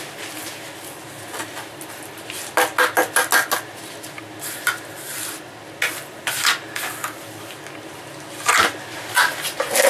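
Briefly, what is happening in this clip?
Steel trowel scraping and clinking against a plastic bucket and wet mortar as mortar is scooped out and packed around a floor drain.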